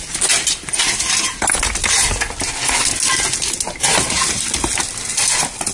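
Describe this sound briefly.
Irregular clinks, knocks and scrapes of stones, gravel and household things being picked up and moved about in a rubble-strewn rock shelter.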